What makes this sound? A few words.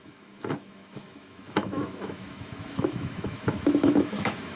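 impact driver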